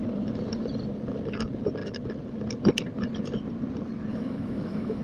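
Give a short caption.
Steady rumble of wind and tyre noise on a moving bicycle.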